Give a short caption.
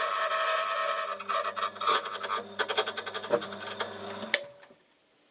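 Electric key-cutting machine running as its cutter wheel mills a notch into a key blank.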